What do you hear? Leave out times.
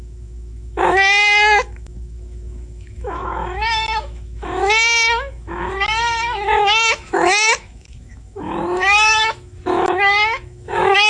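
A domestic cat meowing over and over: about ten drawn-out meows, some coming in quick pairs, with short pauses between them.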